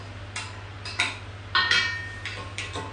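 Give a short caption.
Hammer blows on the steel foot plate of a welded anvil-stand leg.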